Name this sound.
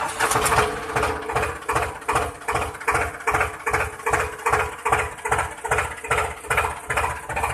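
tractor engine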